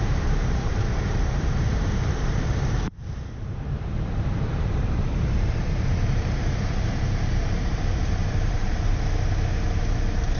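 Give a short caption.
Cockpit noise of a single-engine piston light aircraft on final approach and landing rollout: a steady, loud drone of engine and airflow.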